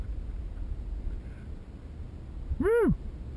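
One short, loud whoop about three seconds in, rising and then falling in pitch, over a low rumble of wind on the microphone.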